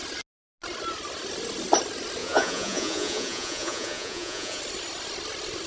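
Steady workshop background noise with two sharp metal clinks about half a second apart, a little over one and a half seconds in. The sound drops out completely for a moment just under half a second in.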